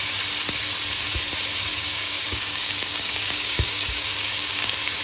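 Pork rib pieces and beef chunks sizzling in a little vegetable oil in a large thick-bottomed pot, browning, with a steady hiss. A few soft knocks come through, the clearest about four seconds in.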